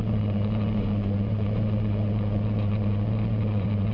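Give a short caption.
Single-engine propeller airplane's engine and propeller at takeoff power, heard from inside the cockpit: a loud, steady drone through the takeoff roll and lift-off.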